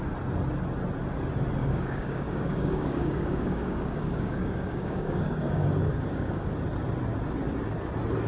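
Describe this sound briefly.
Motorcycle riding in city traffic: the bike's engine running steadily with road noise and the sound of surrounding cars and scooters.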